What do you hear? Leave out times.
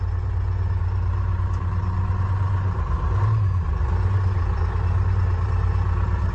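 Detroit Diesel two-stroke diesel engine running steadily, heard from inside the truck's cab. Its note dips briefly a few times.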